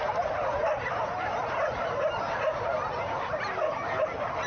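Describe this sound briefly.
Many leashed dogs barking together in a dense, unbroken chorus of overlapping short calls.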